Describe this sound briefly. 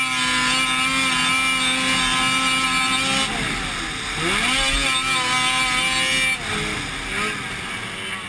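Snowmobile engine running at high revs under the rider, steady for long stretches. Its pitch falls and climbs back several times as the throttle is eased and reopened.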